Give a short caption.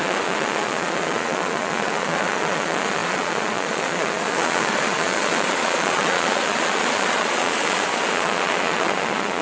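Heavy sea swell breaking over shoreline rocks: a continuous, steady rush of surf with no separate crashes standing out.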